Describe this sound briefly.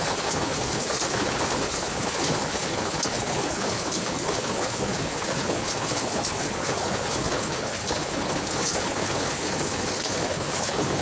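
Steady light rain, with scattered sharp drips.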